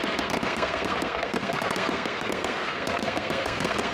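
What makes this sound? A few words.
fireworks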